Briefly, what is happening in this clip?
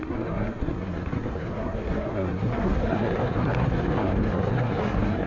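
Rushing wind and motor noise of a radio-controlled model airplane in flight, picked up by a keyring camera on the wing.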